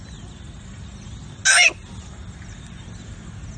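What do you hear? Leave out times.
A man imitating the call of a Himalayan monal with his voice.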